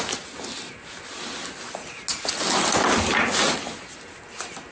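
Heavy cloth chainsaw chaps rustling as they are handled on a wooden workbench, with sharp clicks from their plastic strap buckles, loudest about three seconds in.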